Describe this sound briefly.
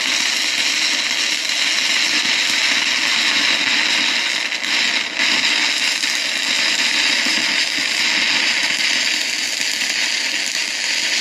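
Stick-welding arc from a 3/32-inch E6013 rod at about 110 amps: a loud, steady crackling hiss, burning as one continuous run.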